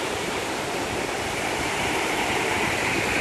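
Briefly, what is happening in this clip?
Ocean surf breaking and washing up a sandy beach, a steady wash that swells and eases. Wind rumbles on the microphone underneath.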